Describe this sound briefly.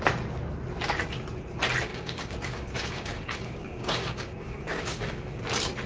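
Wet cotton dish towel being scrubbed and squeezed by hand in a plastic basin of soapy water.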